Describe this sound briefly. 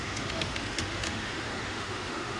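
Model double-stack container train rolling past, its wheels on the track making a steady rumble with scattered sharp clicks.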